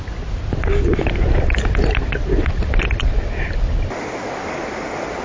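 Wind buffeting the microphone with scattered clicks and knocks of handling. About four seconds in it cuts off abruptly to a steady rushing hiss of river water.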